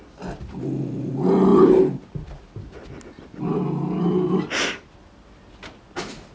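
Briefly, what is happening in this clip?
Airedale Terrier puppy growling in low rumbling bouts.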